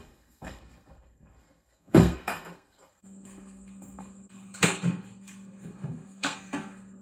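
Knocks and clatter of a plastic bucket being handled and set down on a tiled floor, the loudest knock about two seconds in, then a sharp knock near the end as its plastic lid is pulled off. A steady low hum comes in about halfway through.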